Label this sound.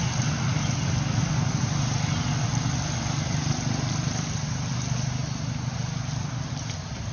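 engine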